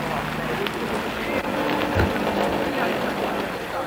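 Car engine running low and slow at crawling pace, with one dull thump a little after two seconds in.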